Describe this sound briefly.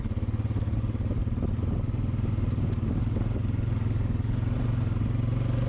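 Honda TRX-420 ATV's single-cylinder four-stroke engine running steadily while riding over a rocky trail, heard close up from the handlebars.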